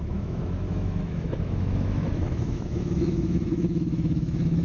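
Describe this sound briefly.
Motorcycle engine running while riding, its pitch drifting up and down with the throttle, under steady wind and road noise.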